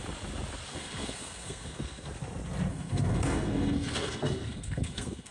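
A load of 2A crushed stone sliding out of the raised bed of a Kenworth tri-axle dump truck: a steady rumbling rush, then a louder stretch of clattering stone about three seconds in that dies away near the end.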